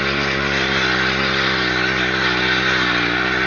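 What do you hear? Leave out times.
Chainsaw engine of a homemade all-wheel-drive motorcycle running under way, its pitch rising and falling with the throttle.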